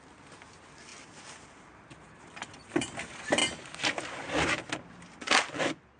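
Hands rummaging through a full box of tools and parts: irregular clattering knocks and clinks, starting about two and a half seconds in.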